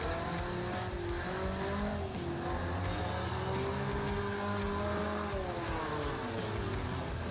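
Several demolition derby cars' engines revving and running together, their pitches rising and falling as the cars accelerate and back off.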